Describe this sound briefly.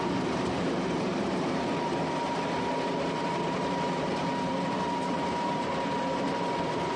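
Animal feed pellet mill running steadily while making pellets: a constant, dense mechanical din with a steady high whine over it.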